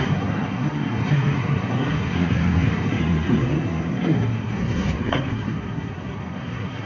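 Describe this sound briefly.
Metal tools clinking against a car's clutch pressure plate as it is being fitted: a few sharp clinks.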